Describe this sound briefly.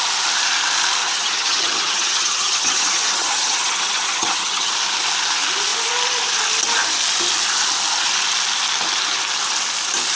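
Raw chicken pieces sizzling steadily in hot oil and spice paste in a karahi, while a metal slotted spatula stirs and turns the meat and potatoes through the masala with a few faint scrapes and clicks.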